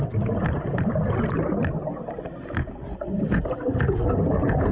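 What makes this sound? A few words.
scuba bubbles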